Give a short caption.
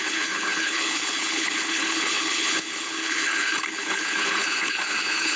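Hand-held hammer drill turning a Diteq C-34 dry diamond core bit, grinding through reinforced concrete with the segments cutting into steel rebar.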